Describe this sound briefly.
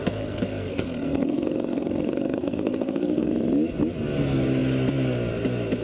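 Single-cylinder two-stroke engine of a 2012 KTM 250 XC-W enduro motorcycle being ridden, heard from on the bike. It revs up and down repeatedly as the throttle opens and closes.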